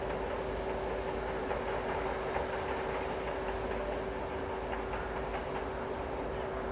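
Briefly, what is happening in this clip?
A train running steadily.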